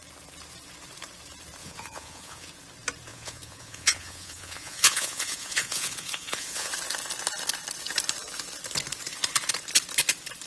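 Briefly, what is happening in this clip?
Eggs frying in oil in a nonstick pan, sizzling and crackling with many small pops.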